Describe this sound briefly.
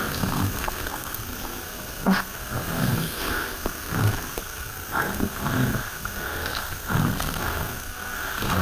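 Inflatable rubber boat being rowed and pulled by hand through shallow, weedy marsh water.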